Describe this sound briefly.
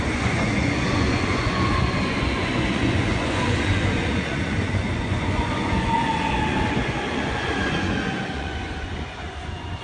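Electric suburban trains on the track.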